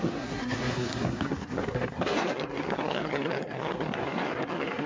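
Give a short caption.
Small outboard motor running at a steady cruising speed, a constant hum, with wind on the microphone and water rushing past.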